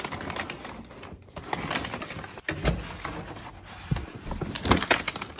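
Paper shopping bags rustling and crinkling as they are handled, with scattered sharp clicks and taps.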